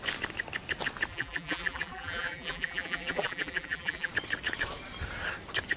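A bird chattering in a rapid run of short clicking notes, several a second, pausing briefly twice.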